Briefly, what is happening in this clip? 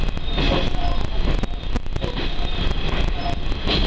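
Cabin running noise of a Tenryu Hamanako Railroad diesel railcar under way: a steady heavy rumble of engine and wheels on rail, with three short louder bursts of wheel-and-rail clatter.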